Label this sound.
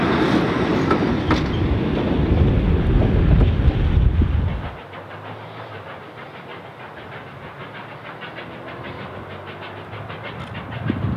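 steam train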